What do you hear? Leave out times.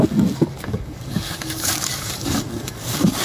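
Metallic foil gift wrap crinkling and tearing as it is pulled off a cardboard box, with scattered crackles and a few sharp knocks as the box is handled.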